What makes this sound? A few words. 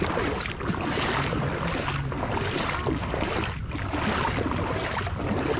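water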